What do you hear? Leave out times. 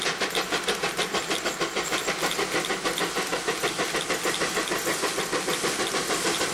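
Steam locomotive hauling a passenger train, working hard with a steady rapid beat of exhaust chuffs.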